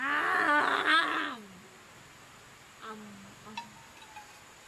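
A loud vocal cry that wavers up and down in pitch for about a second and a half, followed by a few faint short calls.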